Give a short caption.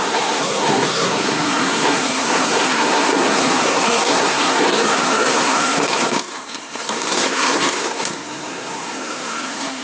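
Hydraulic scrap-handling excavator with an orange-peel grapple, its engine and hydraulics running with a steady whine, while scrap metal crunches and knocks under the grapple.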